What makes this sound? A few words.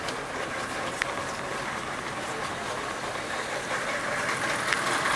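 street noise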